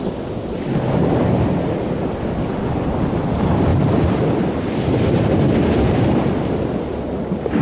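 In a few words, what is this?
ocean waves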